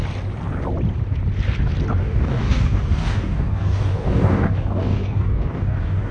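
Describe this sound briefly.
Wind buffeting the microphone over choppy sea, with waves slapping and sloshing against a moving kayak's hull.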